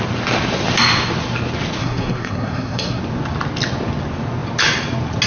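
Sharp clicks and clinks of a drinking glass being handled, one about half a second in and two near the end, with faint sipping through a straw in between.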